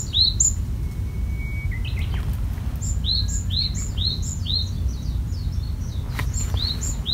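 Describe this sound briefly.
A small songbird singing in woodland: three phrases of about five quick, high, down-slurred notes each.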